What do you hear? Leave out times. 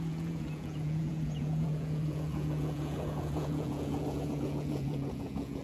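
Maruti Suzuki Eeco van's engine humming steadily as it wades slowly through floodwater up to its wheel hubs, with water sloshing and splashing around its wheels.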